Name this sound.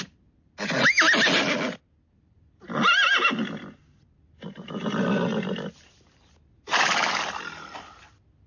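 horse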